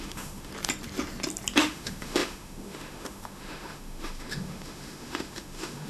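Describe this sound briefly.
A person biting into an Aldi Plant Menu spicy no-chicken burger and chewing it, with scattered small crunches from the breaded coating.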